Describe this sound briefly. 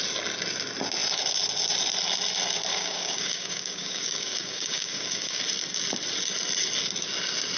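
Stick welding arc crackling steadily as a 1/8-inch 7018 electrode at about 120 amps runs a vertical-up fillet weld.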